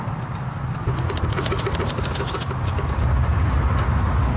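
Ratchet clicking rapidly for about two seconds, a little over half a second in, as a starter mounting bolt is run in, over a steady low hum.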